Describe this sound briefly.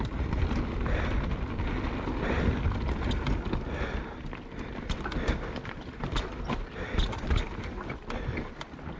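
Mountain bike riding down a dirt trail: tyres rolling over dirt and stones and the bike rattling over bumps, under steady wind rush on the microphone.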